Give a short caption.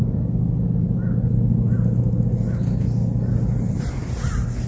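A steady low engine hum, with a few short bird calls over it.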